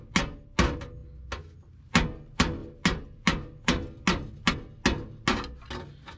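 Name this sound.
hammer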